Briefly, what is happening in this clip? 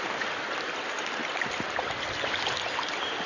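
Steady rush of a stream running over a stony bed, with scattered brief ticks and small splashes over it.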